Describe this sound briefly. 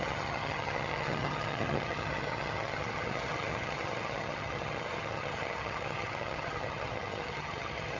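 White 4-155 tractor running steadily while its snowblower throws snow: an even engine drone under a rushing hiss of blown snow, growing gradually fainter as the tractor moves off.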